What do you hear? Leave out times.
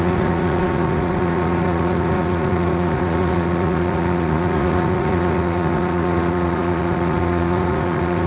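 Motor and propeller of a BlueWing RC flying wing, heard from a camera mounted on the wing, running at a steady pitch over airy rushing.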